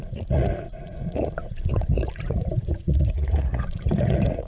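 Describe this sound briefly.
Muffled underwater sound through a camera housing: water rushing and sloshing over the case.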